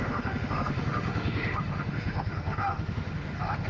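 Men shouting protest slogans in raised voices, over a steady low engine rumble like a motorcycle idling close by.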